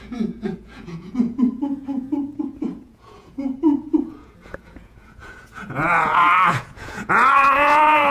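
A man's voice goofing around: short, low grunting syllables at first. About five and a half seconds in comes a loud, wavering vocal, then a long, loud held note that cuts off abruptly.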